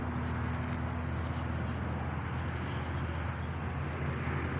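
Steady low rumble of freeway traffic.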